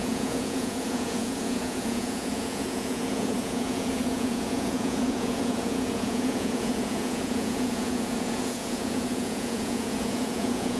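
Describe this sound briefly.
Iwata W400 gravity-feed spray gun hissing as it lays on clearcoat, over a steady low hum of air moving through the paint booth.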